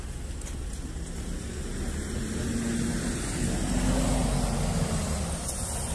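Road traffic: a motor vehicle's engine over a steady low rumble, swelling louder about three and a half seconds in and then easing off.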